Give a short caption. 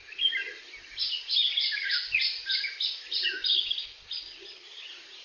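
Songbirds singing and calling in a forest chorus: many short high chirps and quick falling notes.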